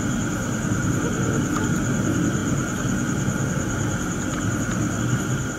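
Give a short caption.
Night insects, crickets, trilling steadily in two high pitches over a low rumble of outdoor background noise.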